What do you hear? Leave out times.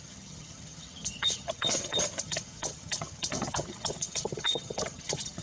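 Stone pestle pounding chopped seasoning ingredients in a stone mortar.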